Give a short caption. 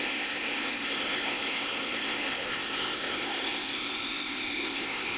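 Electric mixer grinder motor running at full speed, grinding hard dried chickpea dal into flour in a stainless steel jar.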